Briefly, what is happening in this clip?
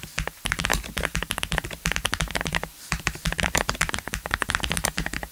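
Typing on a Lofree Edge ultra-thin keyboard: quick key clicks.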